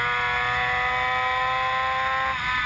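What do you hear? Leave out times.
Yamaha R6's inline-four engine at high revs on track, over steady wind noise.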